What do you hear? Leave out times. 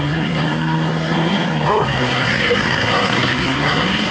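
Ford F-150 pickup's engine running under load as it crawls up steep rock, its pitch dropping and rising again with the throttle.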